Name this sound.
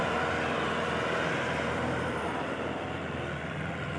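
tractor engine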